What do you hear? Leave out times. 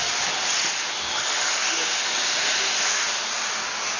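Radio-controlled cars running on an indoor dirt track: a loud, steady wash of noise with faint motor whines that rise and fall.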